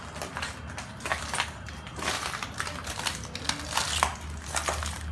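Irregular crunching and crackling of footsteps over broken debris on a floor, with a low steady hum underneath.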